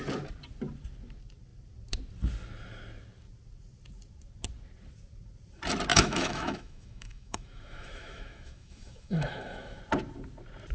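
LEGO bricks being handled and snapped together by hand, with scattered light plastic clicks and rattles among loose pieces. A few short, louder clatters stand out, the loudest about six seconds in.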